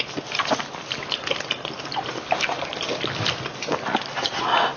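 Wet, sticky squelching and small clicks of metal chopsticks stirring and lifting sauce-coated malatang noodles in a glass bowl.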